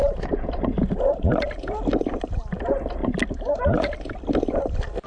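Dogs paddling in the water, heard underwater close by: irregular splashing and gurgling bubbly churn from the strokes of their legs, cutting off suddenly near the end.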